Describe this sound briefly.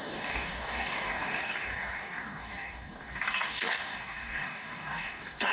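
Night chorus of insects trilling steadily and high.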